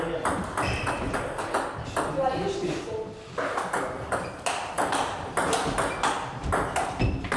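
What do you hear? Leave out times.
Table tennis ball clicking back and forth off rackets and the table in rallies, with short pauses between points.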